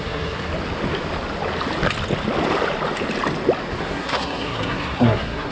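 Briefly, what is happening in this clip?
Shallow brook running over rocks in a small riffle, a steady rushing burble.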